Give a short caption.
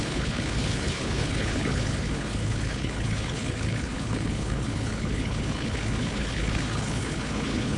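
Cessna 195's radial engine running loud as it rolls past.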